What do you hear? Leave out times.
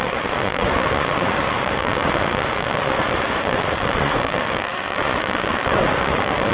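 Snowmobile engine running at speed, heard loud and close from aboard the moving sled, with a steady rushing noise throughout.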